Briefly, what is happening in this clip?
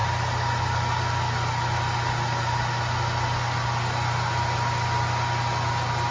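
Electric hair dryer running steadily: an even whir with a low hum and a thin, constant whine.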